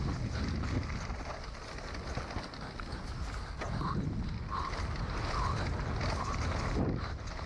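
Wind buffeting an action camera's microphone over the rumble of an electric mountain bike ridden fast down a rough trail. From about halfway through, a short sound repeats a little faster than once a second.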